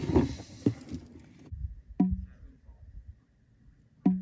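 Single drops of birch sap falling from a PEX-tube spile into a plastic jug, two of them about two seconds apart, each a sharp plink with a short low ring. A stretch of louder noise fills the first second and a half.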